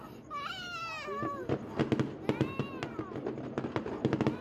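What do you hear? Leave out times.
Fireworks going off at a distance.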